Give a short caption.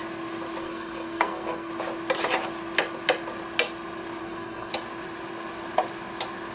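Vegetable and tomato mixture sizzling in nonstick skillets while a wooden spoon stirs and scrapes it, with frequent short knocks and clicks of the spoon against the pan. A steady hum runs underneath.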